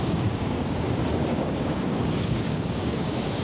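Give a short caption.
Loud, steady wind rushing over the microphone of a moving vehicle, mixed with road and engine noise, with a faint wavering high whistle now and then.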